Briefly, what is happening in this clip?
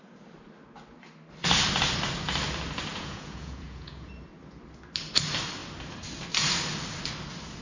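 Wire-mesh storage cage door rattling in several loud bursts.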